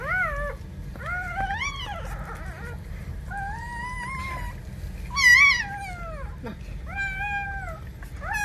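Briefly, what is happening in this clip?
Newborn Weimaraner puppy crying.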